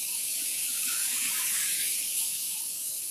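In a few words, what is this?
hiss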